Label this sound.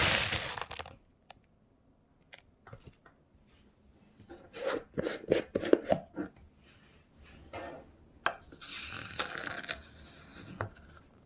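food stirring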